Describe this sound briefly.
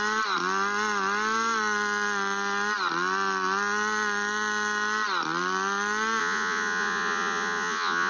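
Stihl chainsaw ripping lengthwise along a squared log in freehand milling, the engine under load.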